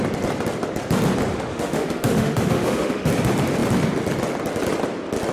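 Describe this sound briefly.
Fireworks going off in a dense, continuous crackle of bangs.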